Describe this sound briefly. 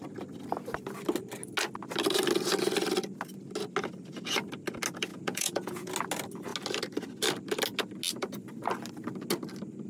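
Metal bar clamps clicking and knocking as they are set and tightened.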